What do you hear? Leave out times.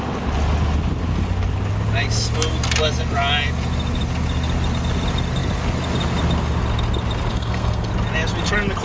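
A 1964 Corvette's 327 cubic-inch V8 with Powerglide automatic, heard from the driver's seat while the car is driving.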